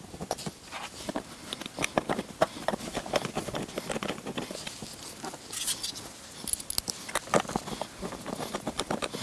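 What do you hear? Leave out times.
Irregular knocks, clunks and scrapes from a motorcycle seat being turned over and handled on a metal worktable while a flat steel bracket is pushed into place in its hard plastic underside.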